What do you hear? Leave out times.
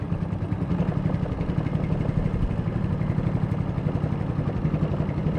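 Mud Buddy longtail mud motor running at speed, pushing a canoe through water only an inch or two deep.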